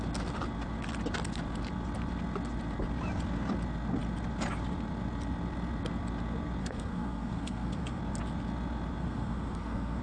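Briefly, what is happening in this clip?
Close-up eating sounds: small clicks and crackles of chewing and of kubos flatbread being torn by hand, scattered throughout.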